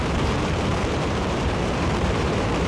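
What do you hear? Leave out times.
Ares I first-stage five-segment solid rocket motor firing in a horizontal static test, mid-burn: a steady, dense rumble, heaviest in the deep low end.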